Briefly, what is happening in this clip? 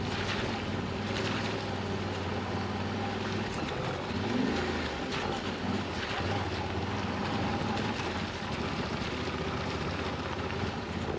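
Yamaha Ténéré 700's parallel-twin engine running steadily as the motorcycle rides a loose gravel and dirt track, heard from close to the front wheel, with wind noise on the microphone and tyre noise from the track.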